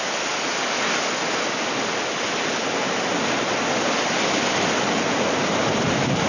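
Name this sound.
ocean surf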